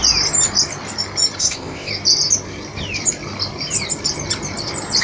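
Waxbills chirping: many short, high, thin calls and quick falling notes, several birds overlapping. Under them is a steady hiss of water trickling from a small fountain.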